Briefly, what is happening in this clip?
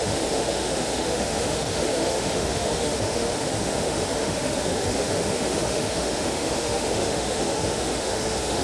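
Waterfall pouring into a pond: a steady, even rushing of water with no breaks.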